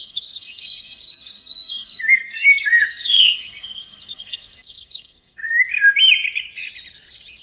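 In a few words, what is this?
birds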